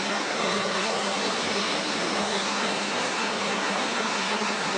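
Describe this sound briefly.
Jet airliner engines idling as the aircraft taxi: a steady rushing hiss with a faint low hum.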